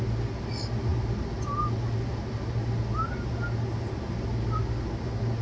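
Steady low outdoor rumble, with a few short, faint bird chirps scattered through it.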